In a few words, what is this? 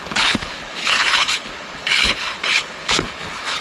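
footsteps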